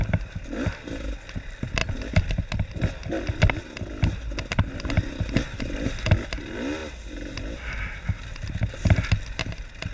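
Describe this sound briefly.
Dirt bike engine running at low revs on a rocky downhill track, under constant knocking and clatter from the wheels and suspension over loose stones.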